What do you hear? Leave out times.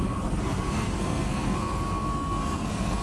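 Loud, steady drone of a passenger ferry's engines under way, with a constant high whine running through it.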